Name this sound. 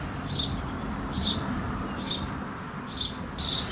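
house sparrow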